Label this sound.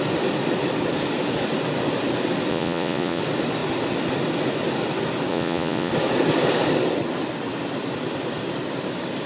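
balloon burner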